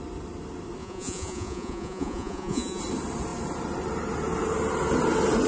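Express passenger train approaching on the rails, its rumble growing steadily louder and swelling near the end as it draws close.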